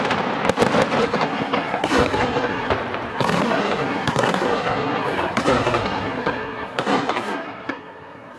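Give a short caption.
Daytime fireworks display.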